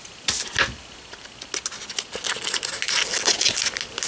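Scissors clicking a few times on a foil trading-card booster pack, then the foil wrapper crinkling and crackling as the pack is pulled open. The crackle builds in the last couple of seconds.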